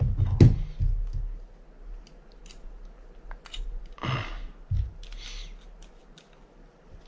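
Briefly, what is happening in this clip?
Small parts and hand tools of a Penn Spinfisher 750SS spinning reel being handled during its rebuild.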